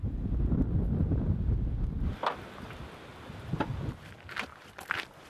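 Wind buffeting the microphone as a loud low rumble, easing off about two seconds in; after that, a few scattered sharp clicks or steps.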